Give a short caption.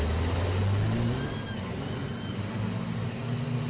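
Racing truck's engine heard from inside the cab under hard load. The engine note steps up and down through the gears.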